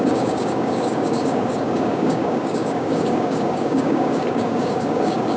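A writing implement scratching steadily across a surface, continuous and fairly quiet.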